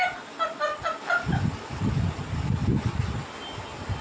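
A woman laughing: a few short pitched bursts in the first second or so, then breathier, lower pulses.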